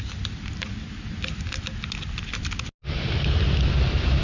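Small sharp clicks and rustles of a paper instant-coffee stick being torn open and handled over a metal camp cup. After a cut about three seconds in, a steady low rumble with a few faint ticks takes over.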